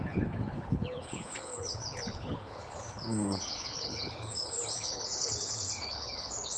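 Small birds chirping in the background: runs of short, high, rapidly repeated notes that keep coming through the whole stretch, over faint outdoor background noise.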